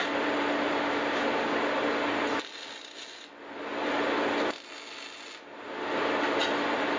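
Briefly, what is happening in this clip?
A steady machine hum, with light metal clinks and scraping from a large wrench being worked on parts in a steel bench vise. The hum drops out briefly several times.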